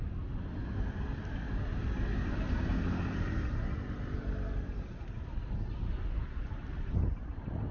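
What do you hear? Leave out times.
City street traffic at an intersection.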